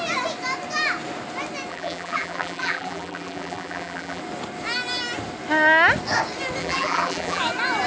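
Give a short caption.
Young children playing and shrieking with high, excited cries and calls.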